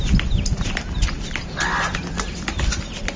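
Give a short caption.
Small birds chirping: many short, quick calls that drop in pitch.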